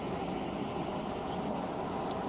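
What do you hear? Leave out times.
Tobu 50000 series electric train pulling away and running, a steady rumble of wheels and running gear heard from inside the front car.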